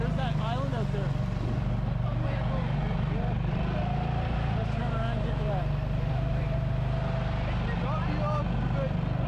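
Boat's outboard motor running steadily at speed, a constant low drone with a steady whine above it, and water rushing past the hull.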